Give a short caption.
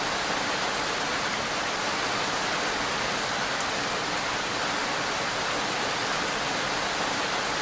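Steady rain falling, an even unbroken hiss with no thunder.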